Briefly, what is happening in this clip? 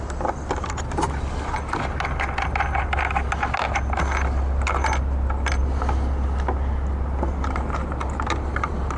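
Irregular small clicks, knocks and rattles of hands handling the plastic front panel, wires and screws of an opened wall-mounted EV charger.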